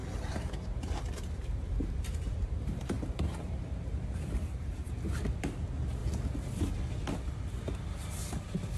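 Cardboard shipping box being opened by hand: scattered clicks, taps and scrapes as the taped seam is cut and the flaps are pulled open.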